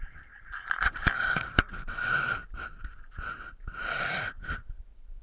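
A camera whirling on a string, with air rushing over its microphone in a hissing whoosh that swells and fades with each turn. There are a few sharp knocks about one to one and a half seconds in.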